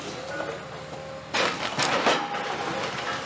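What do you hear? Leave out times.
Hydraulic demolition excavator's diesel engine running steadily while its grapple breaks into the building.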